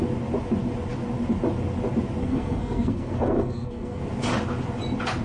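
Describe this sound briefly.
Caledonian Sleeper train heard from inside the coach while running: a steady low rumble of the running gear with a faint constant hum.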